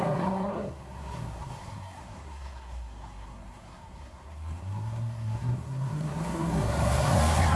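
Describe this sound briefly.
Mercedes-Benz CL63 AMG V8 with its exhaust resonators deleted, revving hard while the car spins its rear tyres in a burnout, the engine pitch rising and falling.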